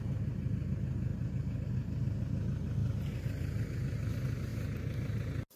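Car engine running, a steady low hum that cuts off suddenly near the end.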